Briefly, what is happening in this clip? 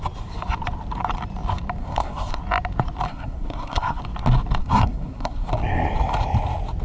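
Fishing tackle being handled in a boat: irregular clicks and knocks.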